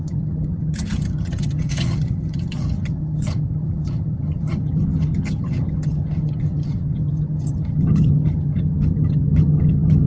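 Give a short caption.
Close-up crunching and chewing of a crispy fried taco shell, with a steady low rumble underneath.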